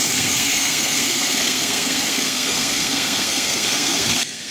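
Steady rush of flowing water in a rocky stream gorge. Near the end it drops suddenly to a softer rush.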